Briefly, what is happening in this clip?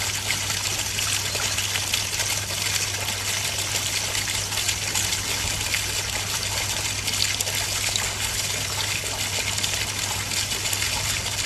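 Steady trickle of a shallow stream running over its bed, with a constant low hum underneath.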